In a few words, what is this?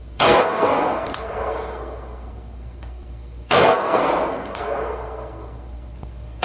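revolver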